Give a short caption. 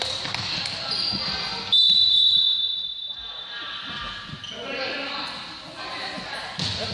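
Basketball dribbled on a gym floor.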